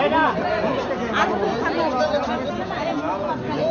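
Several people talking at once: overlapping chatter of a group of adults.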